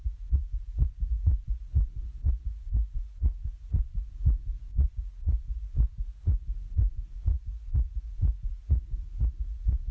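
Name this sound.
heartbeat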